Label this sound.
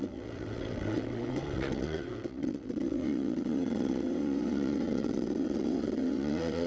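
dirt bike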